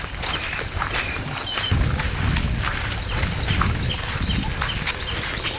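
Footsteps of two people walking on a hard dirt path, with sandals slapping in irregular steps. Short high chirps and a low rumble through the middle sit under the steps.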